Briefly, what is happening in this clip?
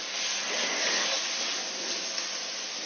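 Chopped onions sizzling in hot oil in a kadhai while a spatula stirs them, with a few light scrapes and knocks of the spatula against the pan. The onions are at the early, pale stage of frying, being cooked just enough to lose their rawness.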